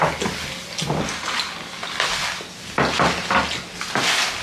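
Tabletop handling of fast-food packaging and food: a string of short crinkles and clicks, the sharpest about three seconds in.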